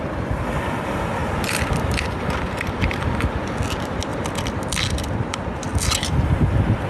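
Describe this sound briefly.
Wind rumbling on the microphone, with scattered sharp clicks and scrapes of shells and stones being handled on oyster-crusted rock.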